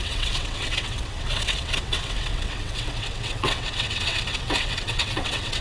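Aluminium foil crinkling and rustling as a grilled fish is worked out of its foil pack with a spatula, with a few sharp clicks of the metal utensil in the second half.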